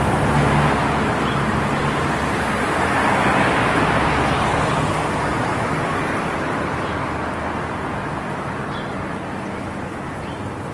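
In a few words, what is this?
car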